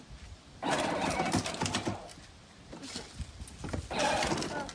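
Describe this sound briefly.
A children's battery-powered John Deere Gator ride-on toy driving on a concrete driveway.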